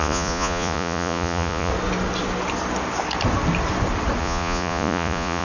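Small wet clicks and crackles of fingers tearing roast chicken skin and meat apart by hand, with a cluster of louder clicks a little past the middle as the piece is dipped into sauce. A faint steady hum runs underneath.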